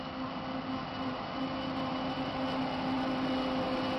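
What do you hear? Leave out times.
Krone BiG X 500 self-propelled forage harvester at work chopping grass, a steady machine drone with a high whine.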